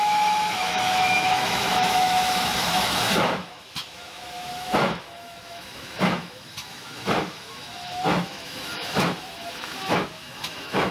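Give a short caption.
GWR steam locomotive pulling away with its train: a loud steam hiss.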